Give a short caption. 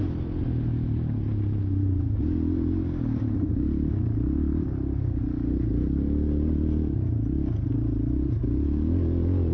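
Race ATV's engine running hard under load, its pitch rising and falling with the throttle through a cross-country race course, with occasional knocks from the machine over rough ground.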